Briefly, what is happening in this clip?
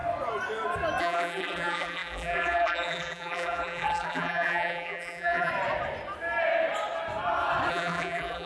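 A basketball dribbling on a hardwood gym floor amid crowd chatter in a large, echoing hall.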